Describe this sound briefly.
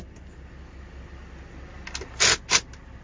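Compact cordless impact driver giving short bursts as it drives screws up into a rooftop AC unit's ceiling mounting frame. The bursts come in small groups.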